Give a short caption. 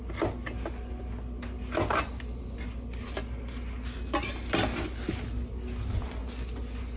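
Chef's knife on a wooden cutting board while garlic cloves are peeled and trimmed: scattered sharp taps and knocks, about ten in all.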